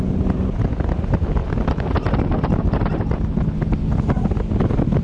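Wind buffeting the microphone over the steady drone of a Sea-Doo Switch pontoon boat's engine at full throttle, up on plane. The hull slaps again and again on choppy water.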